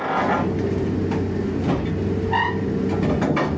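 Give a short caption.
Caterpillar 330C hydraulic excavator's diesel engine running steadily under load while it works a demolition shear.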